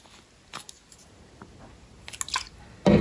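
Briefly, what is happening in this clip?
Handling noise of a folding knife and a cotton swab on a silicone work mat.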